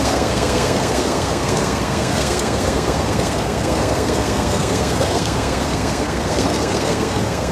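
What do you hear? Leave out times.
Steady rushing noise of river water.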